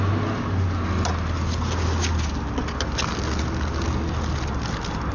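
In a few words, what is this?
vehicle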